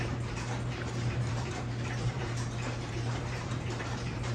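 Pendulum clocks ticking steadily, with a steady low hum underneath.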